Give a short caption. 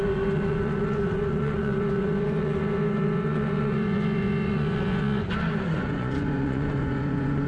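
Small-displacement autocross race car engine (N1400 class, up to 1400 cc) running hard at high revs, heard loud from inside the cabin.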